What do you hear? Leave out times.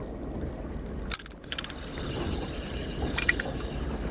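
Small boat's outboard motor running low at trolling speed, with wind on the microphone.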